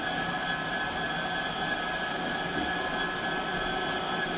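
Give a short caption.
DCC sound decoder in an OO gauge model diesel locomotive playing a steady diesel engine idle through the model's small speaker.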